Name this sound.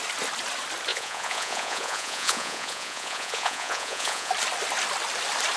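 water lapping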